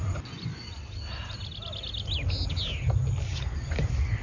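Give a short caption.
Cattle being driven past.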